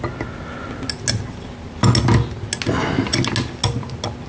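Light clicks and taps of metal fittings as a CO2 gas regulator is handled and turned, with a small cluster of knocks about two seconds in.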